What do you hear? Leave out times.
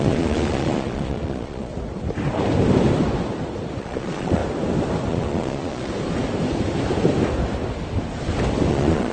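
Surf washing onto a sandy beach.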